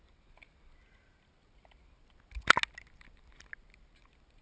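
Water splashing close to the microphone in one short, loud burst about two and a half seconds in, as small waves wash over a camera bobbing at the surface. Around it, faint lapping of water with a few small clicks.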